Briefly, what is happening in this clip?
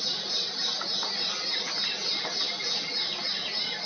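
Steady, fast-pulsing chorus of insects, with a few short runs of rapid clicks.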